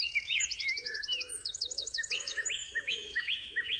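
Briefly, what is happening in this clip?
Songbirds singing quietly, several overlapping with chirps, sliding whistles and fast trills.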